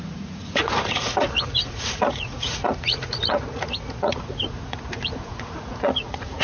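Broody hen clucking in short repeated calls, with newly hatched chicks peeping high and thin between them; it starts about half a second in.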